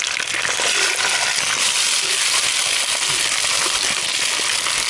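Eggs frying in a deep pool of hot bacon grease in a pan: a steady sizzle with scattered pops and crackles as more eggs are cracked in.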